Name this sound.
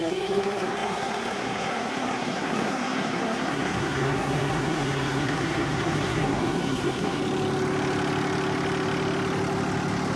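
tractor engine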